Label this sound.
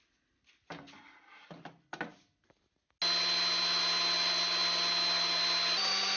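thickness planer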